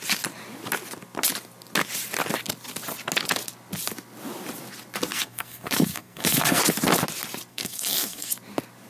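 Plastic Blu-ray case and disc being handled: a run of clicks, crackles and rustles, busiest and loudest about six to seven and a half seconds in.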